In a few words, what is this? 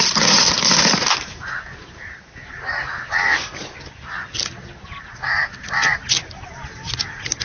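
seed pouring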